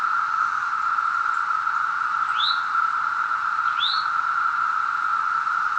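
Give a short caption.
Chorus of Brood II 17-year periodical cicadas: a loud, steady, unbroken drone.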